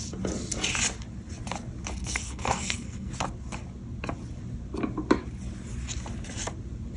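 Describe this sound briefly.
A sheet of paper being folded, creased and slid across a wooden tabletop by hand.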